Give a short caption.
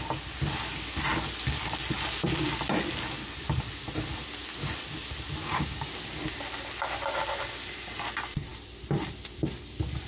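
Minced garlic sizzling in hot oil in a nonstick frying pan. The sizzle surges loudly as the fish sauce glaze is poured in.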